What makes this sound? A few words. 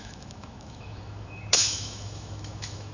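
air rifle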